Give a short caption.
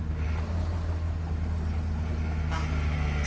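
Diesel engines of a Komatsu D51PX crawler bulldozer and a small dump truck running, the pitch rising and falling again and again as they rev under load, with a few sharp metal clanks.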